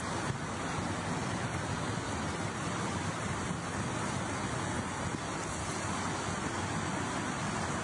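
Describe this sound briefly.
A rocky mountain stream rushing over stones, a loud, steady flow of water.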